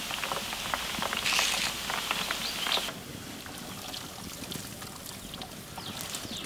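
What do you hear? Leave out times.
Sev strands deep-frying in hot coconut oil, sizzling with dense crackling.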